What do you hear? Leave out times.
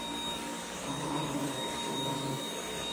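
Cordless stick vacuum cleaner with a soft roller head running on carpet, a steady motor hum with a high whine.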